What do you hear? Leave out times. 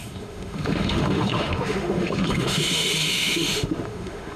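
Scuba diver breathing underwater through a regulator.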